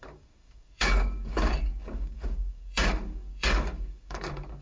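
A hammer striking a newly fitted U-joint in a driveshaft yoke, metal on metal: three sharp loud blows and two lighter taps, each ringing briefly. The taps free the joint so that it pivots smoothly.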